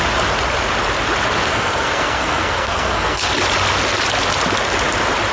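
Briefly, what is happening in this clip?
Steady rushing of fast, rough river current running past a steep bank.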